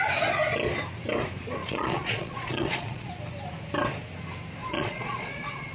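Pigs grunting: about seven short, separate grunts spaced a second or so apart.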